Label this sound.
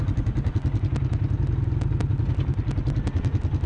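UTV engine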